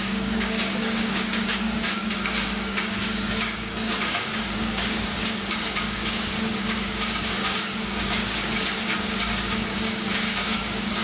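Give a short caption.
Wood hammer mill running under load, crushing small wood blocks into sawdust. There is a steady loud machine hum under a dense, continuous crackling rattle of wood being smashed.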